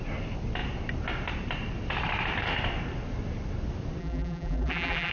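Bursts of a rasping, rapidly pulsed animal call: a few short separate clicks, a louder burst lasting nearly a second about two seconds in, and another beginning near the end.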